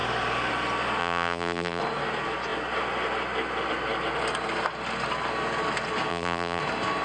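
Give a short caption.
Kubota L3901 compact tractor's three-cylinder diesel engine running under load while its PTO drives a 6-foot rotary tiller, the tines churning through plowed clay soil in a steady mechanical drone.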